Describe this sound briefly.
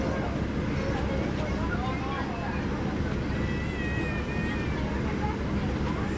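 Cabin of a NABI 40-SFW transit bus standing at a stop: a steady engine and ventilation hum, with indistinct passenger voices over it.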